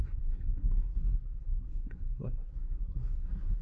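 Steady low road and tyre rumble heard inside the cabin of a Tesla Model Y, an electric car with no engine sound, as it drives along a wet city street.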